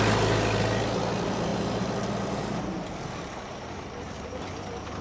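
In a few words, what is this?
vehicle engine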